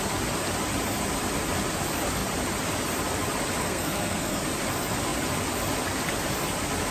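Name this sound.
stream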